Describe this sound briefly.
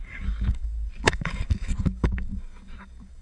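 Steady low rumble of the boat and wind on the microphone.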